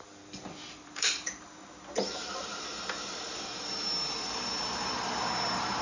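Ignition switched on on a Triumph Street Triple 675: a sharp click a little over a second in, then a steady electric whine for about four seconds as the fuel pump primes the fuel system.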